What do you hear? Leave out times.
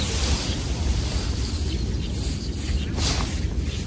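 Outdoor riverside ambience: a steady low wind rumble on the microphone.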